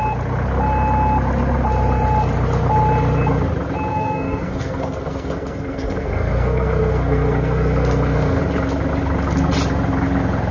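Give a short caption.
Forklift engine running.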